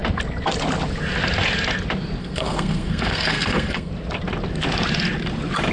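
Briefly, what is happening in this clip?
Motor of a small outrigger boat running steadily under wind and water noise, with many irregular clicks and knocks as a hooked fish is fought on rod and reel.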